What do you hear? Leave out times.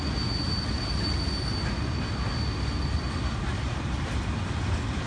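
Freight train of hopper wagons rolling past on the rails.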